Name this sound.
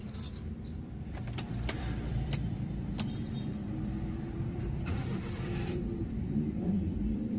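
car engine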